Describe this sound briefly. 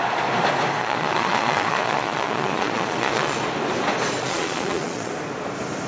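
Electric train running along the line, a steady rumble with rail-joint clickety-clack.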